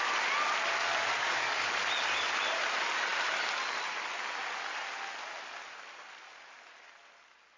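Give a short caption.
Audience applauding.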